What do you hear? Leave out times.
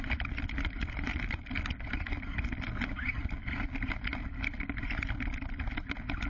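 Small motor of a Redcat Racing RC stadium truck running steadily, heard from a camera mounted on the truck, with many short knocks and rattles as it drives over rough ground.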